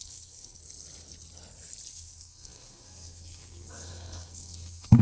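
Water running in a steady hiss, with a low steady hum joining about two seconds in. A short voice sound breaks in near the end.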